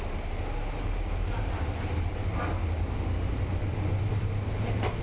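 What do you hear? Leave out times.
Inside a moving city bus.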